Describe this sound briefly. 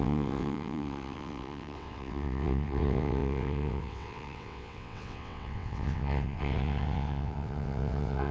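Train horns fitted to semi trucks blowing.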